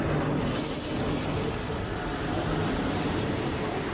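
Vintage GFM electric railcar hauling an open goods wagon rolling past close by on metre-gauge track: a steady noise of wheels running on the rails.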